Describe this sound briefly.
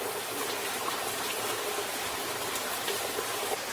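Steady rushing water: an even, unbroken hiss with faint scattered ticks of drops.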